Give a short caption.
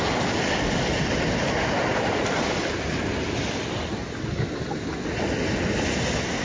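Small surf waves breaking and washing in over the shallows.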